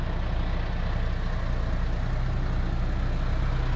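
Heavy truck's diesel engine idling steadily.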